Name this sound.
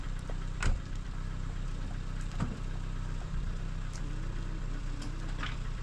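engine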